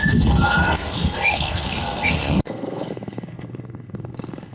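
Wild birds chirping in short rising calls over a low rumbling noise, then after an abrupt cut a cat purring, a quieter, fast, even pulsing.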